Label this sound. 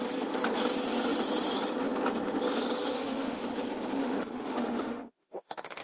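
drill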